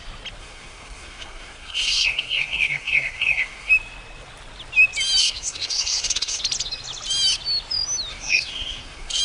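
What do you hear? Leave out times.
Small songbirds calling and singing: many short high chirps throughout, with a few quick trills that drop in pitch.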